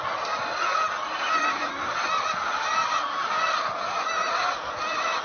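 A flock of white laying hens in a shed calling all at once: a steady, dense clamour of many overlapping hen calls.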